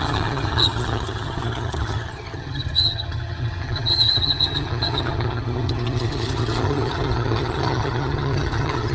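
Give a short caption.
A dump truck's diesel engine running while its tipper bed unloads soil.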